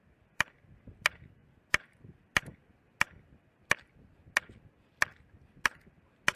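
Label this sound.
sledgehammer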